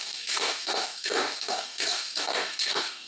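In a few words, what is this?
frying pan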